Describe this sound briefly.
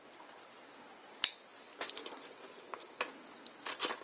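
Irregular small clicks and taps of hand tools and parts being handled while desoldering a cassette recorder's circuit board.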